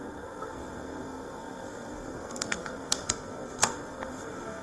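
A handful of short sharp clicks between about two and a half and three and a half seconds in, the last the loudest, over a steady hiss.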